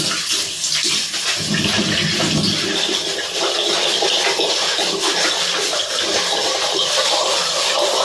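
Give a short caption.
Bathroom tap running into a sink while a man rinses his hair under it, the water splashing off his head into the basin.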